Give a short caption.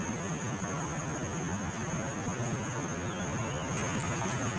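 Steady open-air background noise, an even hiss and low rumble, with a constant thin high whine over it.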